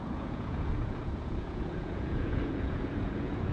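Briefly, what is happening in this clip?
Volvo FH tractor unit's diesel engine pulling out and driving past close by, a steady engine drone.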